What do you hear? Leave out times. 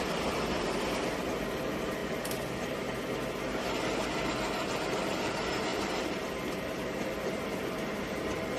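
Dahlih DL-GH950 vertical and horizontal milling machine running with a steady mechanical whir of motor and gears.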